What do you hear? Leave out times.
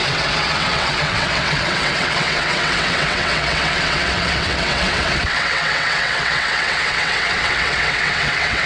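Metal lathe running, boring out the weld built up inside the bore of a steel bar cutter part: a steady machine rumble with a cutting hiss.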